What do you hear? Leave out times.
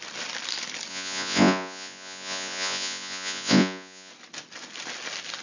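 Plastic air-pillow packaging (inflatable air bags) crinkling as it is handled.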